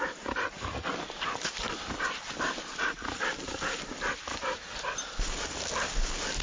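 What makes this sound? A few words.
dog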